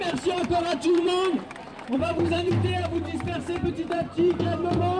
La Chapelle, Paris, France - hymne des sans papiers et des réfugiés
demonstration & talks following the intervention of the police against the migrants rue Pajol.
9 June 2015